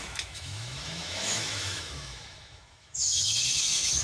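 Off-road 4x4 engines revving as one vehicle tows another up a snowy slope on a strap, the engine note rising twice. There are two sharp clicks at the start, and a loud hiss about three seconds in that starts and stops abruptly after about a second.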